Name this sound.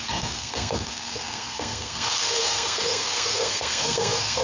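frying food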